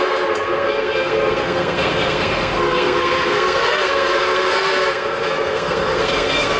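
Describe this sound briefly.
Steam locomotive chime whistle on Reading and Northern 4-6-2 Pacific No. 425, blown in long drawn-out blasts as the engine approaches.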